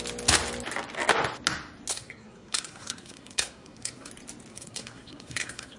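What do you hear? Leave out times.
A glass baking dish knocked down onto a stone countertop.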